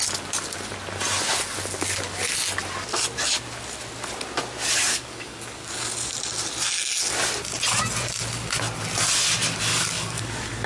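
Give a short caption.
Dry onion skin crackling and tearing as a red onion is peeled and trimmed with a small knife, in irregular scratchy scrapes with small clicks.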